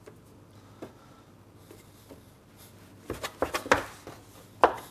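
Steel bench scraper cutting dough and knocking on a wooden bench: a few light taps, then a quick run of sharp knocks about three seconds in and one more loud knock near the end.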